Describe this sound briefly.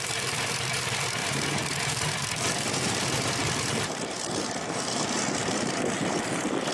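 A pair of large boat engines with open exhaust stacks running loudly at idle.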